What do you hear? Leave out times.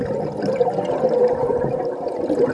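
Scuba diver breathing through a regulator underwater: three long swells of exhaled bubbles, each with a short hiss, over a steady hum.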